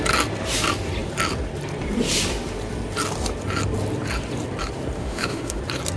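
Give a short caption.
Chips being bitten and chewed close to the microphone.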